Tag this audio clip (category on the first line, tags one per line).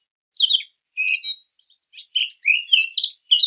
Sound effects > Animals
Bird
birds
blackcap
chirp
field-recording
morning
nature
songbird